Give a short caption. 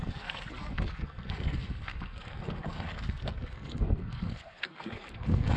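Wind gusting on the microphone.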